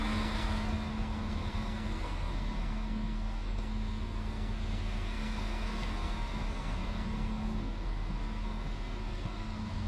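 Red regional railcar standing at the platform with its engine idling: a steady low drone with a constant hum, without a break.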